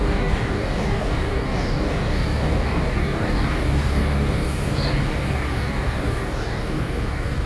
Fuxinggang Station, Beitou - Hot evening
Seat beside the MRT Stations, Sony PCM D50 + Soundman OKM II
台北市 (Taipei City), 中華民國